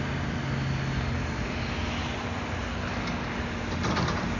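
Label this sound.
excavator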